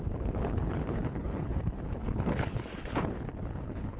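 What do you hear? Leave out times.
Wind roaring over the microphone of a camera on a motorcycle travelling at road speed, burying the engine.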